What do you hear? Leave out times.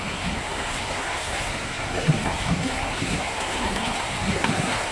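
Shallow river running steadily over stones.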